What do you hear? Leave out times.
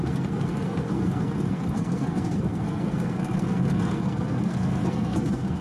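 Off-road vehicle's engine running steadily under way, with drivetrain and road noise, heard from inside the cab.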